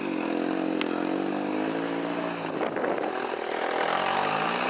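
Lifted off-road SUV's engine revving under load as it crawls up a steep rocky slope, its pitch rising and falling with the throttle.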